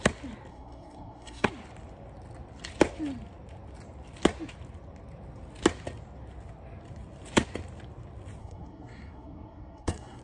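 Baseball bat smashing a pumpkin lying on the ground: seven hard blows, about one every second and a half, the last after a slightly longer gap.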